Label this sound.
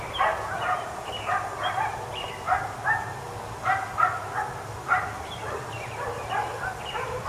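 dog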